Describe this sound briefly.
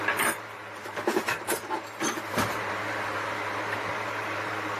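Hammer tapping solid copper winding wire into shape at the corners of a microwave oven transformer core.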